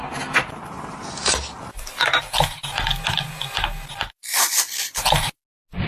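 Crisp clicks and scrapes of a knife shaving a bar of pink strawberry chocolate into curls on a wooden cutting board, coming singly at first and then in a quick flurry. After that a softer scraping of a spatula stirring melting chocolate in a glass bowl.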